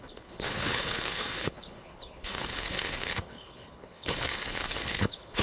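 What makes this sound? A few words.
cow, welder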